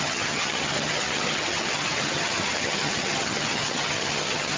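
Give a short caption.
Waterfall crashing onto rocks and spilling in many streams down a cliff face: a loud, steady rush of water.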